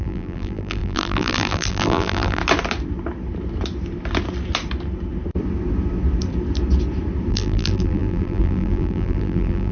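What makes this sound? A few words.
plastic wrapper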